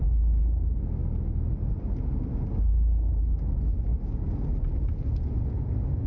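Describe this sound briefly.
Road and engine noise of a moving car heard from inside the cabin.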